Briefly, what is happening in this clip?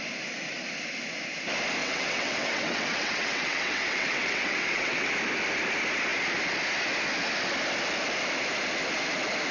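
Turbomeca gas-turbine engine of a jet-powered Daihatsu Mira running.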